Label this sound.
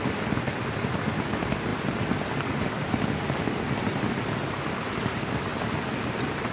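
rain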